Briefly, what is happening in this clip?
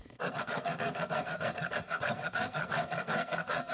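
A screwdriver tip scraping hardened Gorilla Glue out of the groove of a wooden drawer part in short, irregular strokes.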